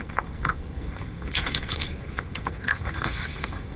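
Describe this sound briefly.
A cat eating.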